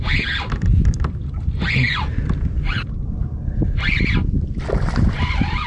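Spinning reel drag buzzing in short pulls about once a second as a hooked redfish takes line, over low wind rumble on the microphone.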